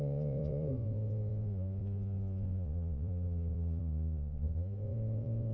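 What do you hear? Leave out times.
Engine of a Holden VB Commodore fitted with a Toyota 1JZ-GTE turbocharged straight-six, heard from inside the cabin as the car pulls away and accelerates.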